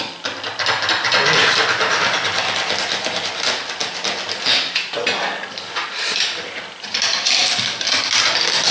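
Rubber being torn away in strips from the tread of an Omsk OI-25 truck tyre as it is pulled off with pincers. First a long crackling rip for about four seconds, then, after a pause, several short rasping tears near the end.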